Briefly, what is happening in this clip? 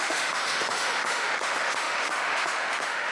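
A few scattered sharp knocks and a brief voice.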